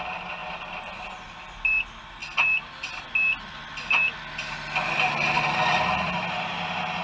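Radio-controlled model truck's sound module giving four short reversing beeps, then its engine sound swelling from about four and a half seconds in.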